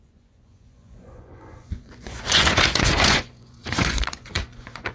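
Paper notes rustling and crinkling as they are handled. After a near-silent first second, two louder bouts come about two and four seconds in.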